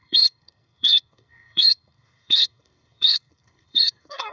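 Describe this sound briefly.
Grey francolin calling.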